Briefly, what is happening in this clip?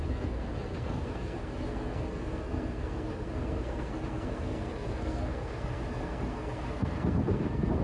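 Motorboat engine running steadily, with a constant hum and water noise.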